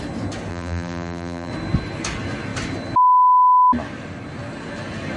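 A single pure beep at about 1 kHz, under a second long, comes a little over two and a half seconds in and blanks out all other sound while it lasts: an edited-in censor bleep. Around it there is a low, even outdoor background noise with a few faint knocks.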